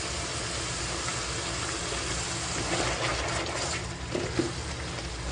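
Thick white sauce sizzling steadily as it meets hot butter and onion paste in a frying pan, while a silicone spatula stirs it. The sizzle eases a little after the middle.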